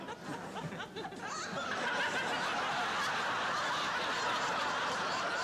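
Studio audience laughing, swelling to full, sustained laughter about two seconds in.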